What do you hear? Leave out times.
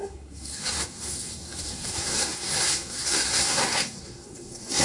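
A white plastic bag rustling and crinkling as it is handled.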